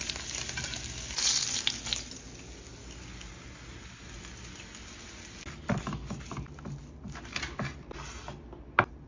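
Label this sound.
frying steak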